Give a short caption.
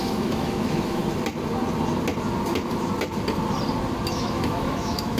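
A steel ladle clinking against a large pot of paye broth in sharp, irregular knocks as bowls are filled, over a steady din of crowd chatter.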